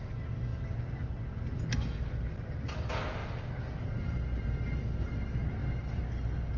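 Steady low rumble of a large gym's room noise, with a sharp click about one and a half seconds in and a short rattle about a second later, likely from the pulldown machine in use.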